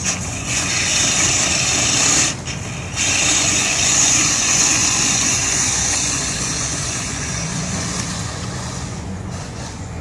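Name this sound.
RC car motor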